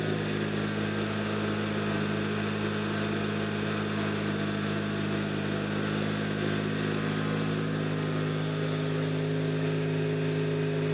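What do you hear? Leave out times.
Noma 18 hp riding lawn mower's engine running steadily as the mower is driven around.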